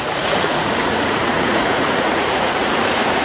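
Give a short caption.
Sea waves washing with wind blowing on the microphone.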